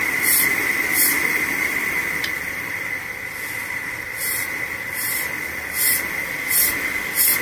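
Homemade gas blowtorch with a laminar-flow nozzle inside a steel pipe, burning with a steady hiss and a high whistle. Rhythmic hissing pulses about every two-thirds of a second come from the hand air pump being worked, and they pause for a couple of seconds midway.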